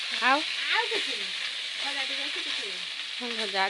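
Food pieces frying in hot oil in a metal wok over a wood fire, a steady sizzle as they are stirred. Short bits of a voice sound over it, loudest about half a second in and near the end.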